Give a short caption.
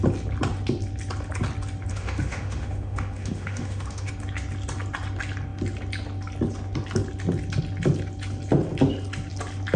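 Two miniature dachshunds eating raw mince from ceramic bowls: faint wet licking, lip-smacking and chewing with scattered sharper clicks, over a steady low hum.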